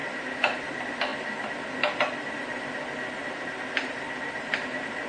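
Knife blade striking a plastic cutting board while olives are sliced into rings: six short sharp taps at uneven intervals, two of them close together, over a steady hum.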